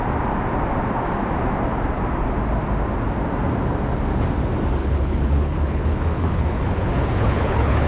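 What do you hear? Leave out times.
Steady road noise from a car driving through a covered lower-level roadway: tyre and engine noise with surrounding traffic.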